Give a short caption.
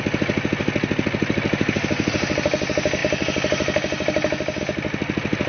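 Homemade circular saw bench running steadily, its blade ripping waru wood into battens and throwing sawdust. The level holds even throughout.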